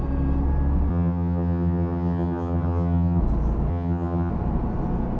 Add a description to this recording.
waiting for the bus to depart + ride 3 stops.